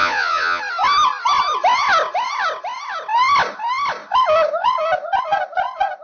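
High-pitched squeaky chattering voices without words: rapid rising and falling squeals that come quicker and shorter toward the end.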